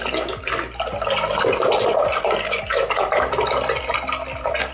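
Water tinted with black paint being stirred in a plastic bucket with a brush: irregular small splashes and sloshing, with light knocks against the bucket, easing off toward the end.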